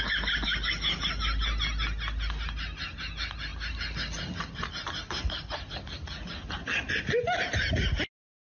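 A person laughing in quick, breathy bursts, several a second, louder again near the end, then cut off suddenly.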